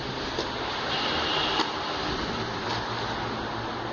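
Tennis ball struck by rackets during a rally on a clay court: three sharp pops about a second apart, the loudest near the middle. Underneath is a steady rumbling hum.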